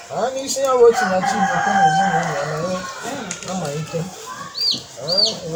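A rooster crows once, a long loud call in the first half, over a low wavering voice. Near the end a bird gives a high rising-and-falling chirp, repeated about twice a second.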